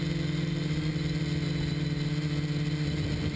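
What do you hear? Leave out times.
Electric motors and propellers of a multirotor drone heard from the camera on its frame.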